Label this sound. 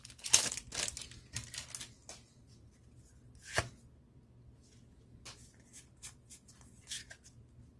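foil wrapper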